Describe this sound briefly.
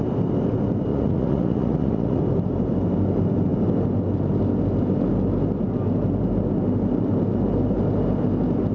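Antonov An-22's four turboprop engines with contra-rotating propellers running steadily, heard inside the cockpit on final approach. A loud, even low drone with a faint high whine.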